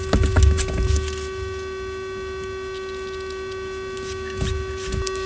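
Steady electrical hum with a few constant tones, broken by light knocks and handling sounds about half a second to half a second in and again around four and a half seconds in.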